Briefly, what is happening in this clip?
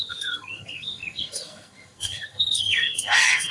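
Nias hill myna calling loudly.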